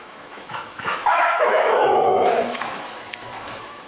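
Siberian husky vocalizing: one long, loud call that starts about a second in and slides down in pitch over about a second and a half, the excited "talking" noise of a husky keyed up for a walk.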